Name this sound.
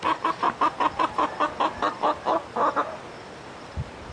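chicken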